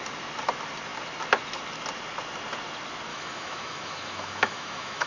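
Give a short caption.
Metal hand tools clicking and clinking on a lawnmower carburetor as its mounting bolts are tightened with a ratcheting wrench and socket extension.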